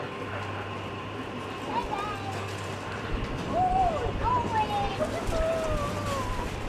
Weymouth Beach 2010 recorded by David Rogers for PVA / World listening day